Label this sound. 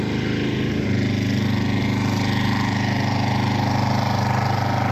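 engine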